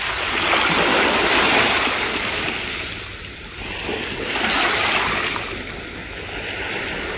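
Sea surf washing onto the shore in slow surges, swelling and fading twice.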